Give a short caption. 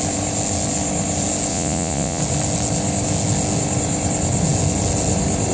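Outdoor insect chorus: a steady, high-pitched trill that goes on without a break, over a low rumble and a faint steady hum.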